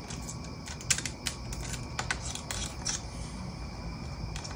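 Scattered light clicks and taps from small tools being handled at a repair bench, clustered in the first half, over a steady hum with a faint high whine.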